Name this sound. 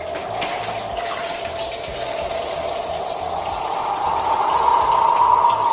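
pouring water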